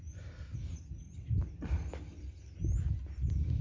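Low thumps and rumble from a handheld camera being moved and handled, with faint bird chirps in the background.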